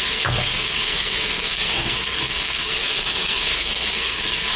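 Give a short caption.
Onions and meat sizzling steadily in a stainless Instant Pot inner pot, with a few short sharp clicks and knocks as spices are added.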